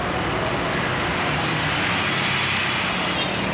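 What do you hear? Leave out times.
Scania coach passing close by as it moves off, its diesel engine running steadily under tyre and road noise.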